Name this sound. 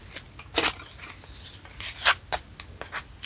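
paper pages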